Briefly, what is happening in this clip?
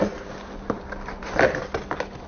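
Foam packing peanuts and cardboard rustling and squeaking as hands dig through a box full of packing material, in irregular scratchy crackles and clicks.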